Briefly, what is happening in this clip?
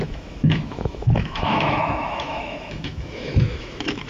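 Handling noise from someone moving about in a small room.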